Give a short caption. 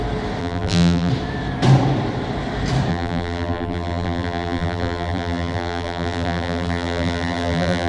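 Automated guided transport cart running along its floor guide track in a service tunnel: a steady electric-drive hum and rumble.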